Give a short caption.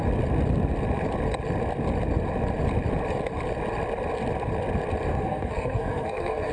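Wind rushing over the microphone of an action camera mounted on a road bicycle while riding, with tyre and road noise: a loud, steady rumble.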